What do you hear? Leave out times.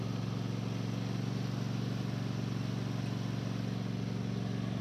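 Cub Cadet XT1 LT46 riding lawn mower's engine running at a steady, unchanging speed.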